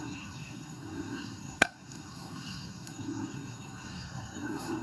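Two sharp chops of a cleaver cutting through catfish into a round wooden chopping block, about four seconds apart. A steady high insect drone runs underneath.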